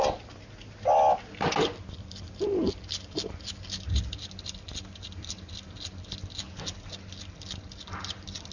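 Meerkat's front claws scratching and clicking on slate floor tiles as it digs at the floor, about five quick scrapes a second from about two and a half seconds in. Before that come a few short calls and two sharp clicks.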